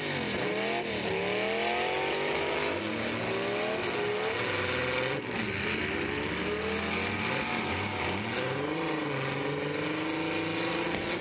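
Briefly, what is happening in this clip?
Demolition derby car's engine revving hard and dropping back over and over, heard from inside the stripped-out cab.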